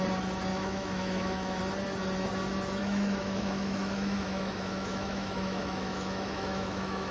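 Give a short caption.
Plastic corrugated-pipe production line running, with the corrugator's mould blocks forming white washing-machine drain pipe. It gives a steady machine hum with one strong low tone and fainter higher tones, over a constant mechanical whir.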